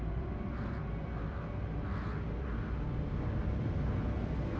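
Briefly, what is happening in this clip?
Steady rushing rumble of wind on a body-mounted camera during a freefall from the stratosphere.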